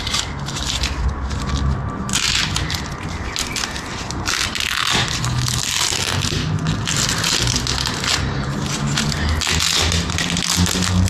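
Tape wrapped round a wiring plug for waterproofing being peeled and torn off by hand, crinkling in irregular scratchy bursts.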